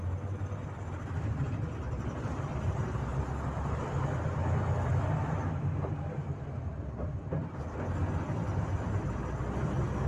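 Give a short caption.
Inside a Volzhanin-5270 city bus under way.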